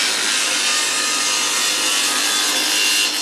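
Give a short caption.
Table saw ripping narrow strips from red oak flooring: the blade cuts through the wood in two long passes.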